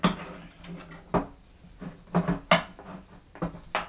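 Metal parts of a CNC router kit clinking and knocking against each other and against the frame as they are handled and fitted: about half a dozen short, sharp knocks.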